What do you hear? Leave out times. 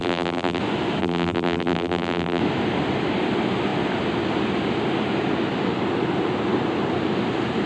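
Steady rushing of river water flowing over rocks.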